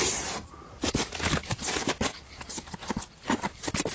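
Metal putty knife spreading wallboard joint compound over screw holes in a foam-board wall: a short scrape at the start, then from about a second in a run of quick scratchy strokes.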